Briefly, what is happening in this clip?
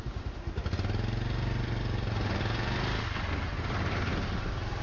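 Strong wind buffeting the microphone.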